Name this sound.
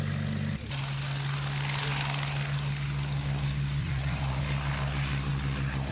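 aircraft engine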